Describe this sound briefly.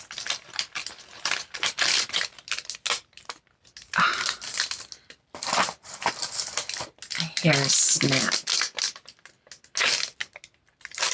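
Plastic packaging crinkling and tearing in irregular handfuls as it is handled and opened, with a few short low murmurs of a woman's voice in between.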